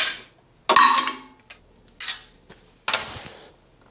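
Magnets and magnetic tool holders clacking onto the steel and cast-iron bodies of shop power tools. Two sharp metallic clacks with a short ring come about a second apart, followed by softer clicks and a brief scrape.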